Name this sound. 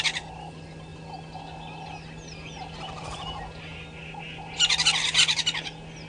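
oxpecker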